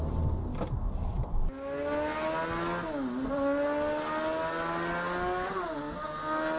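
Low road rumble with two sharp knocks, then an engine accelerating hard: its pitch climbs steadily, drops sharply at a gear change about three seconds in and again near the end, and climbs again after each shift.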